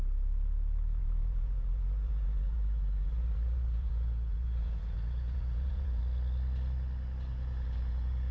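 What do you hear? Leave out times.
Heavy diesel dump truck engine running hard.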